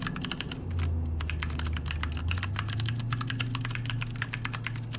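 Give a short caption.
Typing on a Qisan Magicforce Smart 49-key 40% mechanical keyboard with Gateron Brown tactile switches and ABS keycaps: a dense stream of key clicks, broken by a few short pauses, over a low steady hum.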